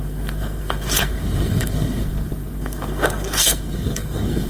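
Cards being dealt face down onto a wooden table: a few brief slaps and slides of card on wood, the sharpest about a second in and about three and a half seconds in.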